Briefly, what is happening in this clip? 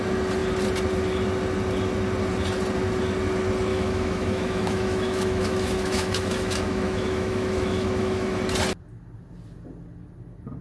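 Steady electric fan hum with one constant tone from a kitchen appliance, with metal tongs clicking and scraping against aluminium foil in an air-fryer basket.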